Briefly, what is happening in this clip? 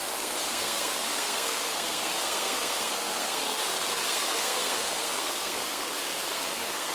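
Wind rushing in a steady hiss, strongest in the high range.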